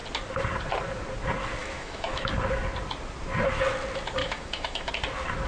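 Typing on a computer keyboard: irregular key clicks as numbers are keyed in.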